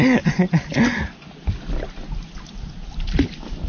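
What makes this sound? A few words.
woman's voice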